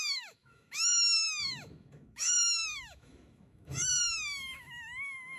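Very young kitten mewing: four high-pitched cries, each falling away at its end, the last drawn out and wavering.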